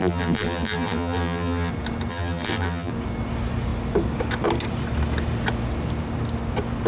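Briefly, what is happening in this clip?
Scattered metallic clicks and clinks of a wrench tightening the red positive cable terminal onto a battery post, a few of them sharp, over a steady low hum.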